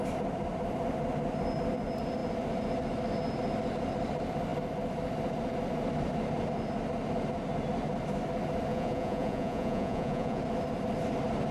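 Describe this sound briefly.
Nova Bus LFSA articulated city bus under way, heard from inside: a steady drone of engine and drivetrain with a constant whine over it.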